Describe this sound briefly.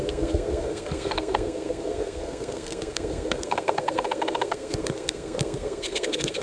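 Dry grass rustling and crackling in short bursts as a Gunnison's prairie dog bites off and pulls up mouthfuls for nesting material.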